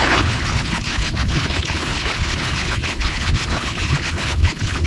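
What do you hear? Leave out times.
Water spraying or pouring in a steady rushing hiss.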